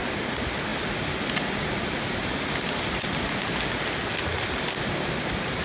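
3x3 Rubik's Cube being turned by hand: scattered light plastic clicks as the layers are twisted, the sharpest about three seconds in, over a steady background hiss.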